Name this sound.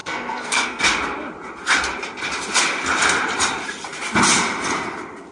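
metal sheet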